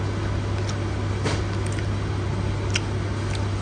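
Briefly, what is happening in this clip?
A steady low machine hum with a few faint clicks and knocks scattered through it.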